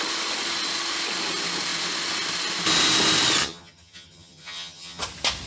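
Cordless drill spinning a paint-mixer paddle in a bucket of liquid fertilizer, a steady whir with a high whine. It speeds up briefly about three seconds in, then stops suddenly. A few light knocks follow.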